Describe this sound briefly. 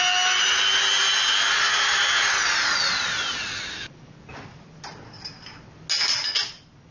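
Rotary tool with a small sanding drum running at high speed, a steady whine with the grit rasping against a toy revolver's metal frame.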